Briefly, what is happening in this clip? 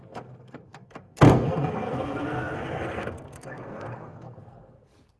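Old diesel engine being cranked over.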